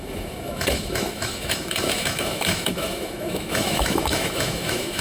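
A single sharp snap of an airsoft rifle shot about a second in, followed by a scatter of lighter clicks and knocks.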